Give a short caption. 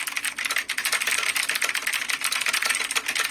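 Typing on a Xenics Titan Mark X mechanical keyboard with blue (clicky) switches: sharp, dense key clicks. A few single key presses come first.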